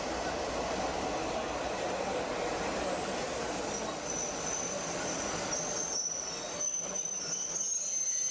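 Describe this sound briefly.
Diesel passenger train pulling into a station and running slowly along the platform with a steady rumble.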